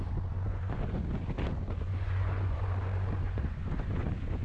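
Single-engine high-wing light aircraft's piston engine and propeller running steadily on the ground, with the propeller's air buffeting the microphone.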